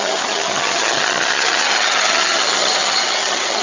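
Busy street ambience: a steady hiss of crowd and motor-traffic noise that grows a little louder in the middle.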